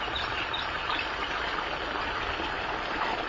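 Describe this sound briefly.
Steady rush of water draining out of a backyard fish pond and running off across the ground.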